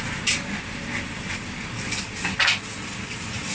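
Deli counter clatter: a few short knocks and clinks of a knife and utensils on the cutting board and steel counter over a steady background hum.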